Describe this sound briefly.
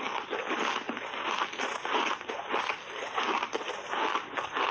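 Mouthfuls of shaved ice dusted with matcha powder being bitten and chewed close to a clip-on microphone: an irregular run of sharp crunches and crackles.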